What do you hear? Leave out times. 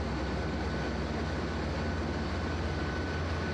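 Ship's engine-room machinery running: a steady low drone with a faint, steady high whine above it.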